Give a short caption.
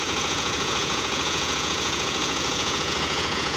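Two-wheel tractor's diesel engine running steadily under load, driving a paddy threshing drum as rice stalks are fed in, a continuous machine drone with no pauses.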